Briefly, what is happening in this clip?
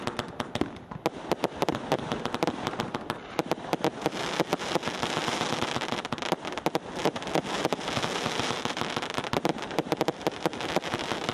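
Hallmark Gladiator 100-shot firework cake firing: a rapid, unbroken stream of shots and aerial bursts.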